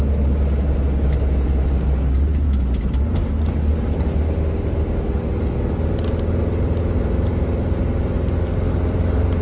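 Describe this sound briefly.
Car driving steadily along a paved road, heard from inside the cabin: a constant low rumble of engine and tyre noise with a faint hum above it.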